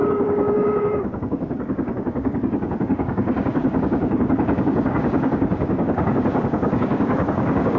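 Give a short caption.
Steam locomotive Duchess of Hamilton, a four-cylinder LMS Pacific, working hard up a gradient, its exhaust beating in a dense, steady rush.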